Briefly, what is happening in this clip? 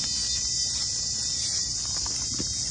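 Steady high-pitched chorus of insects, with a few faint crunches of footsteps on dry leaf litter.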